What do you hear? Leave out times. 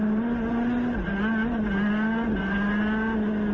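Racing kart engine heard from onboard as the kart pulls away from the grid and accelerates, its pitch climbing and dropping back again and again as it revs through the gears and lifts for corners.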